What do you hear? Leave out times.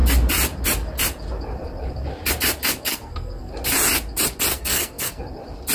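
Aerosol can of chrome spray paint hissing in many short bursts.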